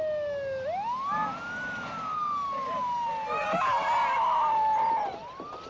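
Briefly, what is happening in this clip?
Police car siren wailing.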